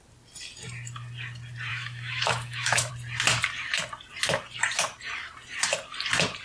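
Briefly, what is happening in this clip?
Thick Alfredo sauce being stirred and folded with a spatula in a pan.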